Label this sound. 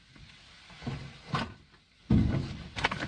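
plastic bag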